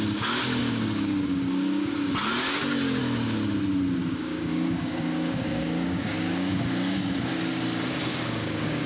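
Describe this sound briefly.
Engines of a Nissan 280ZX Turbo and a Nissan 240SX revving hard over and over, with tire squeal as the cars do burnouts.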